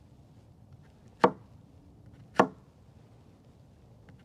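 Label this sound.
chopping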